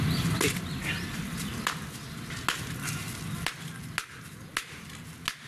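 Japanese nata (Japanese chopping hatchet) splitting kindling: the blade, with a stick wedged on its edge, is struck down onto a wooden block again and again. Eight sharp wooden knocks come at irregular intervals of about half a second to a second, the later ones softer.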